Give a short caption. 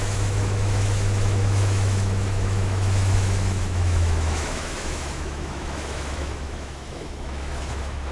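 Suzuki 140 four-stroke outboard running with the boat under way, with water rushing past the hull and wind on the microphone.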